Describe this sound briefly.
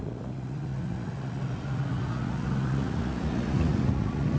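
Boat engine running steadily at speed.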